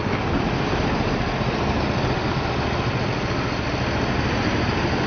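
Heavy goods truck's diesel engine running steadily at low revs as the truck creeps through at walking pace.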